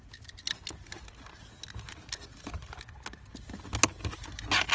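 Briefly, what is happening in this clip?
Hands working electrical cable into a car's plastic footwell trim panel: irregular small clicks, taps and scrapes of wire and plastic.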